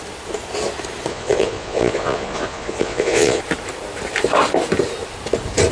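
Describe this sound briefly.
Springer spaniel puppies eating from plastic food bowls: irregular small clicks, scrapes and crunches, with a few louder clatters.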